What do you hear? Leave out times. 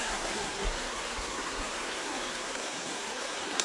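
Shallow trout stream running fast over a rocky riffle: a steady rush and burble of water, with a low rumble underneath.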